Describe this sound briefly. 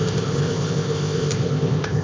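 A long drag on an e-cigarette with a dripping atomizer: a faint airflow hiss, with two light clicks late in the drag, under a steady low electrical hum that is the loudest sound.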